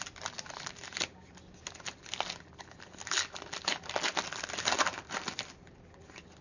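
Shiny foil trading-card pack wrapper being torn open and crinkled by hand, a dense crackling that thins out about five and a half seconds in.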